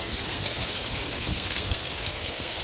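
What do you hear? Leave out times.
Heavy rain falling in a steady hiss, with runoff streaming and dripping off the edge of a roof overhang.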